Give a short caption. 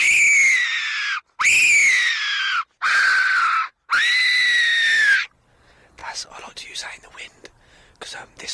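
Small plastic mouth-blown fox call giving high-pitched squeals. First comes a short run of quavering notes.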